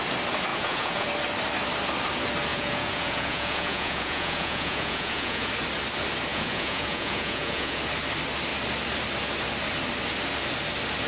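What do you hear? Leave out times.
Raisin color sorting machine running: a steady, dense mechanical rush with hiss as raisins stream down its chutes, over a faint steady hum.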